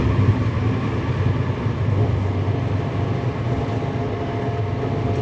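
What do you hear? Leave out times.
Inside a 2011 NABI 416.15 transit bus.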